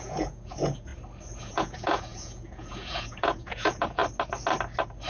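Fingers spreading soft butter over the ridged non-stick plate of an electric sandwich grill: faint, irregular squishing and light tapping, busiest about one and a half seconds in and again from about three seconds in.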